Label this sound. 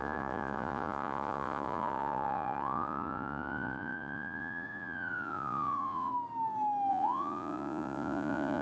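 siren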